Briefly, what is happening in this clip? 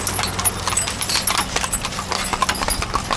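Hooves of mules and horses clip-clopping on an asphalt road as they pull wagons, many overlapping strikes at an uneven pace.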